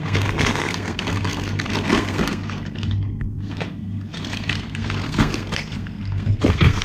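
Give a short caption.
Parcel packaging crinkling and rustling as it is cut open with scissors and handled.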